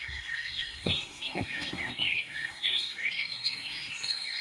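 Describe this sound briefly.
Many small birds chirping and singing at once, their short calls and trills overlapping densely.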